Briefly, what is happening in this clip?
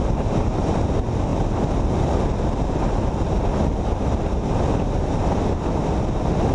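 Steady rushing wind on the microphone, mixed with road noise from a vehicle travelling at highway speed.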